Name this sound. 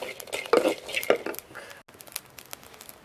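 ladle stirring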